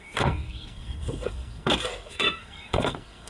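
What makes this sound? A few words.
pouring water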